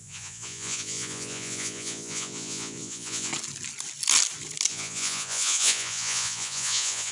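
Parcel's plastic and paper wrapping being crinkled and torn off by hand, with sharper crackles about four and a half and five and a half seconds in.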